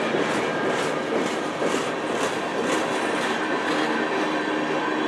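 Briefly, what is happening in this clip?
Freight cars (covered hoppers and boxcars) of a passing train rolling by at speed: a steady rumble and hiss of steel wheels on rail.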